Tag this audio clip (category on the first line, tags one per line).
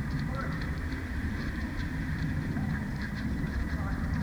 Soundscapes > Nature
artistic-intervention
data-to-sound
Dendrophone
natural-soundscape
nature
raspberry-pi
soundscape